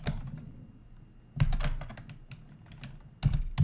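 Typing on a computer keyboard: irregular keystrokes in a few short runs, separated by pauses.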